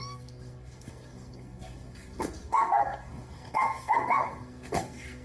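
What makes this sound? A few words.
dog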